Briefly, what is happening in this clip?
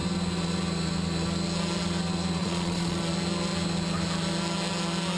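Multicopter camera drone's motors and propellers running at a steady, loud hum.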